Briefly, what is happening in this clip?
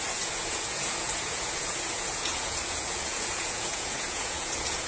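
Steady rain falling on tree leaves and grass: an even hiss with scattered sharp ticks of single drops striking close by.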